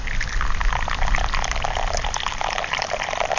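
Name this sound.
pouring water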